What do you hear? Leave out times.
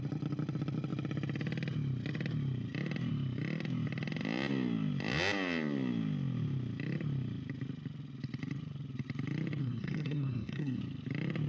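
Bored-out Honda Supra X single-cylinder four-stroke engine (100 cc enlarged to 130 cc) on a drag bike, revved in repeated quick blips.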